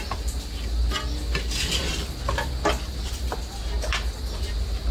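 Scalded chickens being turned by hand in a metal basin of hot water: scattered soft knocks and scrapes against the basin, the sharpest clack about four seconds in.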